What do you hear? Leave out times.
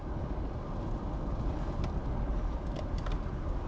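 Car driving at road speed, heard from inside the cabin: a steady rumble of engine and tyres on the road.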